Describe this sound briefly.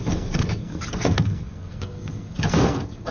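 A vehicle's engine running, with repeated knocks and clatters of metal and doors throughout.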